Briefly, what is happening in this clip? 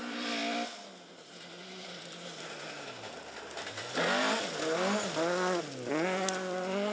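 Rally car engines revving hard on a gravel stage, pitch rising and falling through gear changes and lifts.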